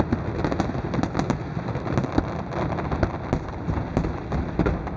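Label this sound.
fireworks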